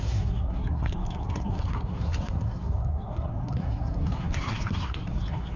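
Water splashing, trickling and dripping as a whitebait scoop net is swept through the river and lifted out, over a steady low rumble. A single sharp knock sounds about four and a half seconds in.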